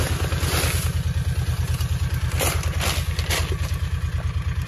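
An engine idling with a steady low throb, over which a plastic feed bag of cattle mineral rustles and crinkles several times as it is handled.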